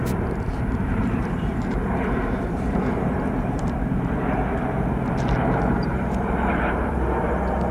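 Engine noise of a C-17 Globemaster III transport flying past, with a C-47's piston engines in the same pass: a loud, steady roar with a low hum underneath.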